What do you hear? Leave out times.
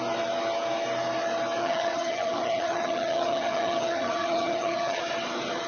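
Metal lathe turning a chrome-moly steel bar under power: a steady machine whine with the rushing noise of the tool cutting.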